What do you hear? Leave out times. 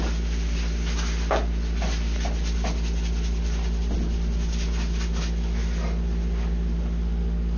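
Window-type air conditioner humming steadily, with a few light clicks and taps over it.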